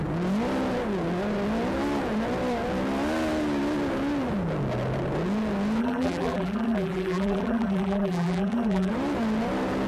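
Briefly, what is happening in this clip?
Race car engine on a speedway oval, its pitch rising and falling again and again as the throttle is opened and closed through the laps.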